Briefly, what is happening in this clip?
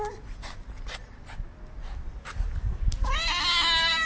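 Male stray cat meowing for attention.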